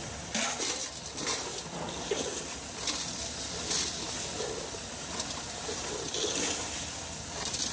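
Tractor-driven maize sheller running steadily, crushing and shelling dried corn cobs. Sharp knocks of cobs dropping into steel basins sound over it.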